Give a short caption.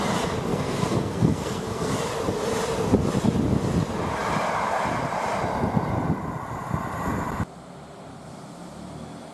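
A diesel-hauled freight train running through the station at speed, its wagon wheels clattering steadily over the rail joints.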